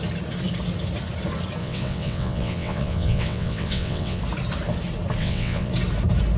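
Kitchen tap running into a sink, with small clatters and a single sharp knock near the end.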